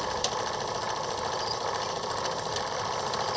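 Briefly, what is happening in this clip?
Steady mechanical clatter with hiss and faint crackle from a film projector running, the usual sound on a transfer of silent film.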